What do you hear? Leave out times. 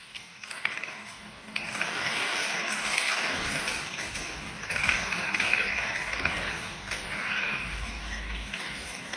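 Standing cards falling one after another in long domino chains: a rapid, continuous clatter of small clicks.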